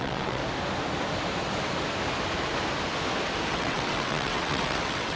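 Creek water rushing over rock at the top of a small waterfall, a loud steady rush close to the microphone that fades near the end.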